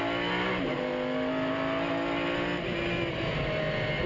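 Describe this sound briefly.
Pagani Zonda R's 6.0-litre Mercedes-AMG V12, heard from inside the cockpit at racing speed. Its pitch climbs through the revs and drops back at each quick upshift, and falls away a couple of times under braking and downshifts.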